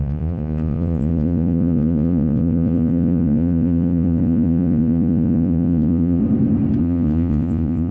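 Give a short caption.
Road noise and a truck's diesel engine heard from inside the cab, a steady low rumble.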